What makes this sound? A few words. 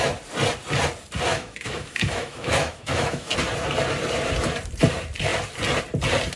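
oats mixing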